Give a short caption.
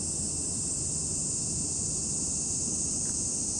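Steady, high-pitched chorus of insects, unbroken throughout.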